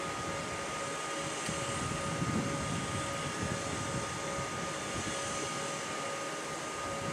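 Steady outdoor noise: an even rushing hiss with an uneven low rumble that swells about two and a half seconds in, under two faint, steady high-pitched tones.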